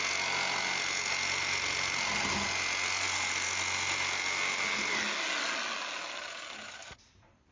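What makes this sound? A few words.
power tools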